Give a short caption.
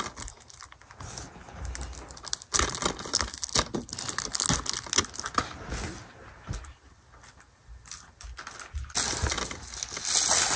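Plastic wrapping being torn and peeled off a DVD case, crinkling and crackling in irregular bursts.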